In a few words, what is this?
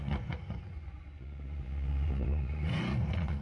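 car exhaust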